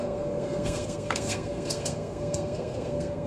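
Metal hand tool clinking against the exhaust manifold and turbo hardware of a Nissan SR20DET engine as a fastener at the back is worked loose: a few sharp, irregular clinks about a second to two and a half seconds in, over a steady hum.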